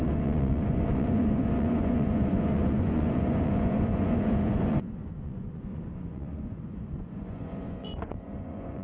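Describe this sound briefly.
Motorcycle engine running at road speed, its note rising and falling a little with the throttle, over heavy rushing wind and road noise.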